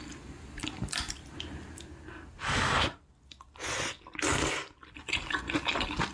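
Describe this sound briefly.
Wet eating sounds: glass noodles from a spicy beef-intestine hotpot being slurped and soft, chewy tripe chewed.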